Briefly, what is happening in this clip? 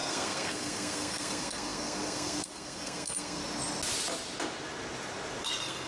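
Steady running noise of machine-shop machinery.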